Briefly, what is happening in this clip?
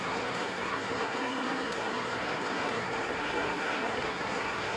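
A steady, loud engine drone of machinery running on an airport ramp, even throughout with a couple of faint steady tones in it; faint talk sits beneath it.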